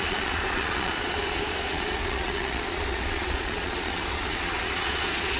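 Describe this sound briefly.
Airbus A330-300 twin jet engines running at low taxi thrust as the airliner rolls slowly onto the runway to line up.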